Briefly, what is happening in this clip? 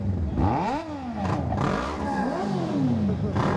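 Several motorcycle engines revving in repeated throttle blips, their pitch rising and falling again and again and overlapping.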